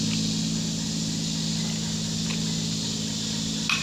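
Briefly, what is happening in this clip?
Steady chorus of woodland insects, a continuous high buzzing hiss, over a low steady hum.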